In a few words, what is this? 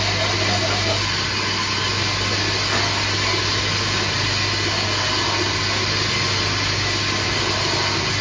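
bench spindle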